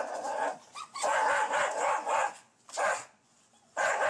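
Small dog barking in quick runs of short barks with brief pauses: a run at the start, a longer run, a single bark about three seconds in, and a final flurry near the end.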